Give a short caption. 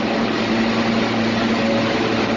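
Steady hum and whir of a stopped R160 subway car's air conditioning and auxiliary equipment, with a low constant drone under it.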